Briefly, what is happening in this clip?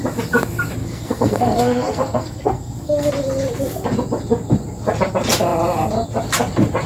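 Young chickens clucking in short, repeated calls.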